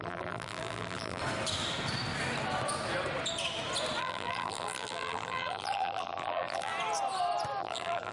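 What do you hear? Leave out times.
Indoor volleyball rally in a large echoing hall: sharp hits of the ball.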